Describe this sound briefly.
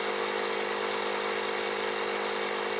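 Black & Decker BDINF20C 20V cordless inflator's compressor running steadily on battery power, pumping air into a riding mower tire.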